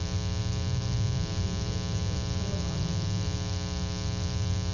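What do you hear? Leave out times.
Steady electrical mains hum in the audio feed, a buzz made of a long ladder of overtones that stays unchanged throughout and covers everything else. Faint talking can be made out beneath it.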